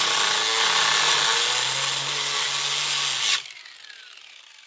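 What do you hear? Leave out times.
Angle grinder with a cutting disc slicing through a radiator's metal finned core.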